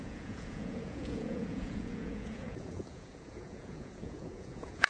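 Low wind rumble on the microphone, then near the end a single sharp crack as a brand-new DeMarini Vanilla Gorilla composite slowpitch softball bat hits the ball.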